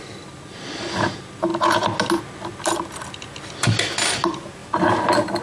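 Master Lock Fortress padlock being handled in a metal bench vise with its shackle open: several short bursts of metallic clicking and rattling.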